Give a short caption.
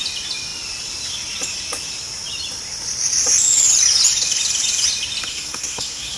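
Woodland ambience: a steady high insect drone with bird calls and repeated pulsed trills.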